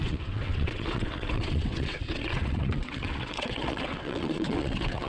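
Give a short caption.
Mountain bike descending rough, rocky dirt singletrack: constant wind buffeting on the action camera's microphone, mixed with the clatter and rattle of the bike and tyres over rocks and ruts.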